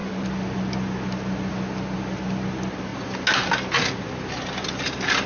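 Metal objects clinking and clattering: a cluster of sharp knocks and rattles about halfway through, over a steady low hum.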